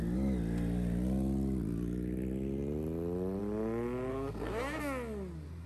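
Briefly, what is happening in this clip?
Sport motorcycle engines revving.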